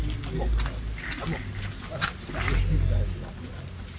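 Indistinct voices of people talking in the background over a low rumble on the microphone, with a sharp click a little past the middle.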